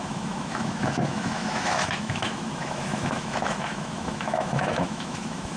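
Light handling of stationery on a desk: a soft knock about a second in, then scattered small taps, clicks and plastic rustles as a clear pouch and a roll of washi tape are handled.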